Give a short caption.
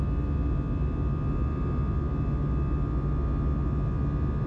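Airbus A320 jet engines and airflow heard inside the cabin during the climb after takeoff: a loud, steady drone with several steady whining tones above it.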